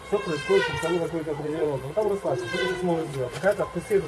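Indistinct voices talking throughout, too unclear for the words to be made out.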